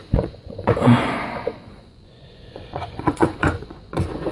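Scattered light clicks and knocks from hands handling the opened plastic hull of a model bait boat, with a quiet stretch in the middle.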